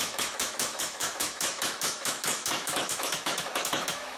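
Battery-powered Nerf N-Strike Elite Hyperfire blaster firing foam darts in a rapid continuous stream, about seven to eight clacking shots a second, stopping just before the end.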